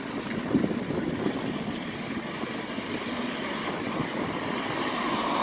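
Double-decker bus engine running as the bus pulls away into the depot, its sound fading, then road traffic noise swelling again near the end.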